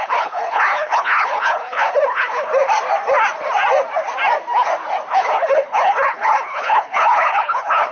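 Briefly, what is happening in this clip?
A pack of hunting dogs yelping and baying without a break, many high yips overlapping at once, as the dogs give chase.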